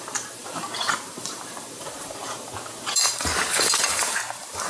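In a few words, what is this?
footsteps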